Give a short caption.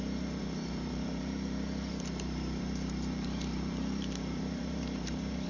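Small petrol generator running steadily with an even low hum, carrying the air conditioner's load. A few light clicks from a screwdriver and screws are scattered through.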